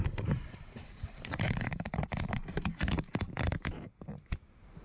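Handling noise: an irregular run of sharp clicks, knocks and rustles, busiest from about one and a half seconds in until about four seconds in, then quieter.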